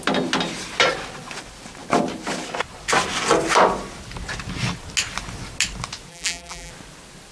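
Hand-work noises on metal: rubbing and squeaking with scraping in the first half, then three sharp clicks about half a second apart.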